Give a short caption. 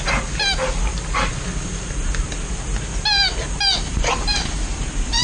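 Alaskan malamute chewing a rubber hedgehog squeaky toy, its squeaker giving a string of short, high squeaks at uneven intervals, some dipping in pitch.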